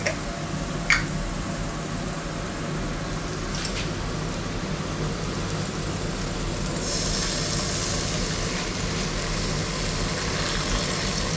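Sweet chili sauce going into a hot wok of fried garlic and curry leaves, sizzling in the oil for a few seconds from about halfway through, then dying down. A few light clicks come before it, over a steady low hum.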